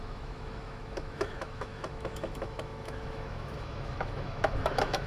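Motorcycle engine idling as a steady low rumble, with a steady hum that stops about two-thirds of the way through and a cluster of clicks and knocks near the end.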